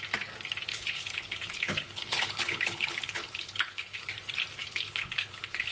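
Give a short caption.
Bread squares topped with minced chicken deep-frying in a pot of oil over low heat.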